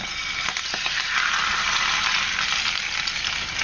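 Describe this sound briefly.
Chef's knife chopping green onion on a wooden cutting board, single sharp knocks one after another.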